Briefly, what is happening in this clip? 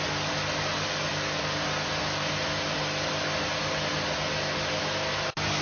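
Corded power saw running steadily as it cuts through an OSB board to size.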